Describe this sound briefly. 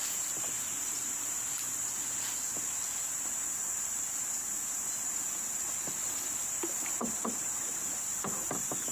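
Cicadas buzzing steadily in one high-pitched drone.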